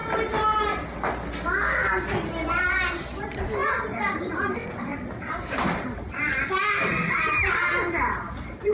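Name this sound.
children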